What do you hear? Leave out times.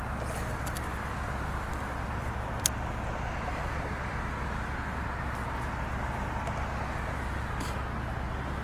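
Steady low rumble of road traffic on the causeway bridge, even and unbroken.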